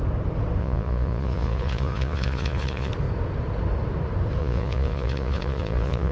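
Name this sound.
fishing reel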